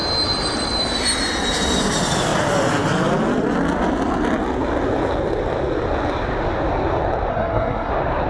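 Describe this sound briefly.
Military jet on landing approach passing low overhead.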